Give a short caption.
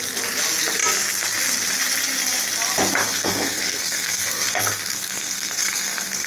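Small whole fish shallow-frying in oil in a metal kadai, sizzling steadily. Now and then there is a sharp knock or scrape against the pan.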